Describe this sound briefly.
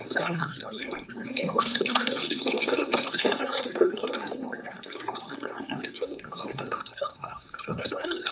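Water pouring from a small spillway waterfall into a koi pond, splashing and trickling continuously.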